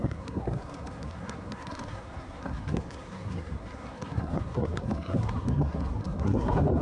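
Wind buffeting the microphone, with footsteps on asphalt that grow louder and closer together over the last few seconds.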